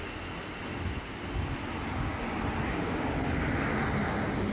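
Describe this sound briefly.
Road traffic.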